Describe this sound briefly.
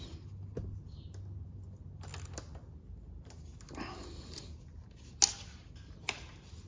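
Socket wrench with an 8mm socket on an extension working a bolt: scattered short ratchet clicks and metal taps.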